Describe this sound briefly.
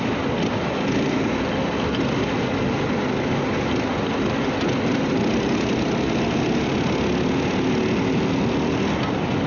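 The four-engine go-kart's four small engines (848cc combined) running steadily under throttle as the kart drives, heard from on board.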